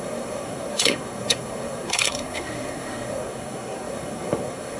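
A few light clicks and taps, about one, one and a half and two seconds in, as a small transistor is handled against the curve tracer's test fixture and will not stand up. A faint steady hum runs underneath.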